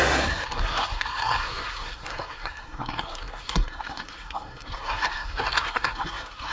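Water sloshing and gurgling close to the microphone, with scattered small knocks and one louder dull thump about four seconds in.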